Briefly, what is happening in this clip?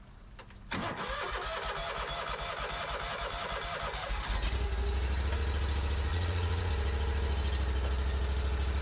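Petrol engine of a high-pressure water jetter being fired up.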